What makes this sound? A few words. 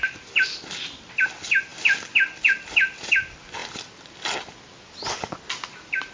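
bird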